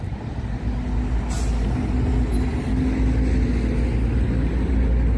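Low rumble of a heavy road vehicle passing, with a steady droning hum through the middle; the sound changes abruptly near the end.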